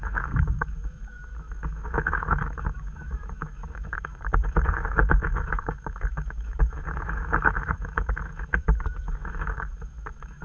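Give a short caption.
Stand-up paddleboard being paddled.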